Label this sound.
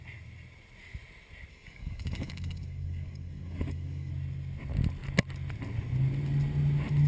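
boat engine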